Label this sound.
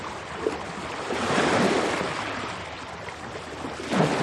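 ocean waves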